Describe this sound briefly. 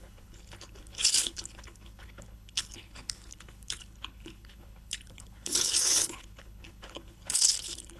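A person eating instant noodles close to the microphone: chewing and mouth sounds.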